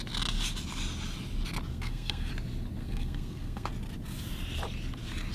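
A picture-book page being turned by hand: soft paper rustling and sliding, with the loudest rustle near the end as the page comes over.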